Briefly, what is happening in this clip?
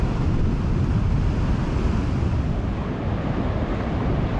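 Ocean surf breaking and washing up over the beach in a steady rush, with wind on the microphone adding a low rumble.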